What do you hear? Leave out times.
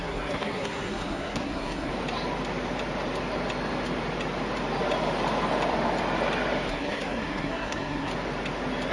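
Inside a car waiting at a light.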